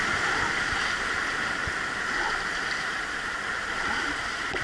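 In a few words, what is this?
river rapids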